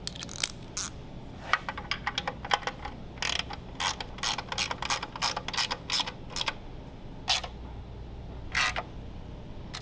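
Socket ratchet wrench clicking in short runs of quick clicks with pauses between, as bolts on a small engine's blower housing are turned and snugged down.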